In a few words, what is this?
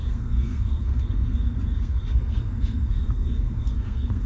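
puppy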